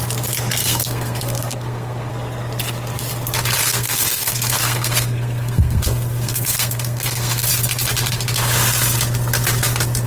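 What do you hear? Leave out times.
Kitchen handling sounds: rustling and crinkling of dried laver sheets and a plastic instant-noodle packet being torn open, with scattered clicks.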